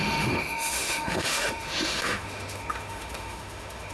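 Paper scratch-off ticket being handled and slid off a wooden table: brief rustles and scrapes, with one sharp tap about two seconds in. A faint ringing tone fades out in the first second.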